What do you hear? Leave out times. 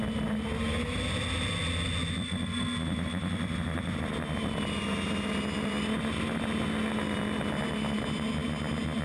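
FPV multirotor drone's electric motors and propellers whining steadily in flight, heard from the onboard camera, the pitch wandering as the throttle changes.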